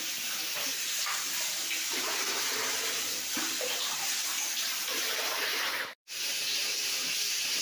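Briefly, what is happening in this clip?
Water running from a wall mixer tap into plastic buckets, with a few short knocks over the flow.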